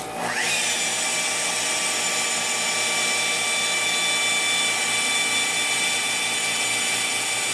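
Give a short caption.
Flex 12-3 100 wet polisher on a polishing gantry, buffing a quartz countertop with a polishing pad.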